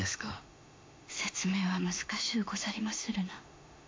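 Speech only: soft, hushed dialogue. A short laugh at the very start, then a woman speaking quietly for about two seconds.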